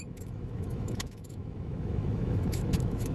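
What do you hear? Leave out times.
Loose copper rotor bars and hand tools clinking and rattling as they are handled and dropped on the pile: many short, irregular metallic clinks.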